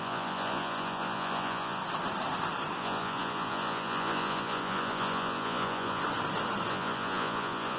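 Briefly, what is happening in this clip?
Steady rain: an even, unbroken hiss of rainfall that holds at the same level throughout.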